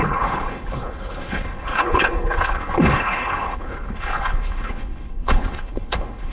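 A ratchet levering a serpentine belt tensioner, with hands working the belt off an idler pulley under load. Scraping and rubbing, a knock about two and a half seconds in, and several sharp clicks in the second half.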